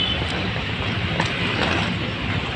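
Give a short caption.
Steady outdoor street noise: a low, continuous rumble of road traffic, with no distinct events standing out.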